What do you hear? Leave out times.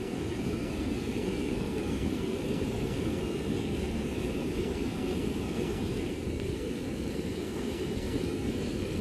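An engine running steadily with a heavy rumble.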